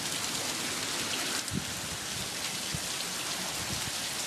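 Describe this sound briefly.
Heavy, steady hurricane rain pouring down, a dense even hiss of falling water.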